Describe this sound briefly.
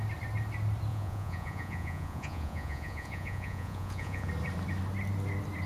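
A low rumble on the microphone.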